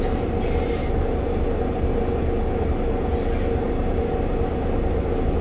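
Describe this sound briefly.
Mercedes-Benz Citaro C2 G articulated city bus's diesel engine idling at a standstill.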